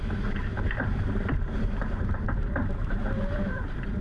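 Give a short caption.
Wind buffeting the microphone and water rushing along the hull of a racing sailboat heeled hard under sail: a loud, steady rush with sharper splashes of spray here and there.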